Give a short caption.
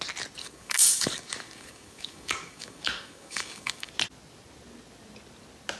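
Thick green shampoo slime in a plastic cup being poked and pressed with fingers: a run of short sticky clicks and pops.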